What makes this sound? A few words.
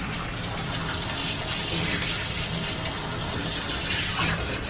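water hose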